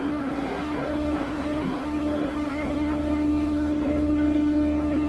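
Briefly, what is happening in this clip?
Spinning octopus amusement ride running.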